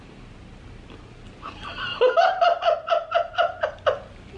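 A woman laughing: a run of about ten quick, evenly spaced "ha" pulses that starts about two seconds in and lasts about two seconds.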